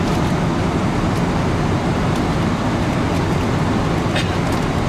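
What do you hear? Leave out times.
Steady airliner cabin noise of a Boeing 777-300ER in cruise: an even rushing drone of airflow and engines.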